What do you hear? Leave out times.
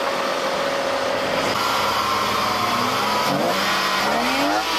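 Car engine revving.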